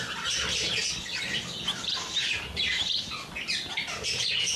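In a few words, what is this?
finch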